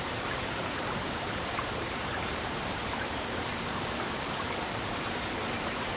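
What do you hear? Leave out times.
A chorus of insects giving a steady, high, fast-pulsing trill in summer woodland.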